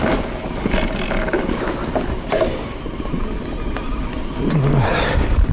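Mountain bike rolling over rough, rocky trail: tyre rumble with rattles, knocks and clicks from the bike, and a couple of heavier thumps near the end.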